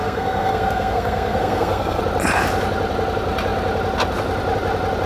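Suzuki V-Strom 650's 645 cc V-twin engine running steadily at idle, with one brief, sharp sound about halfway through.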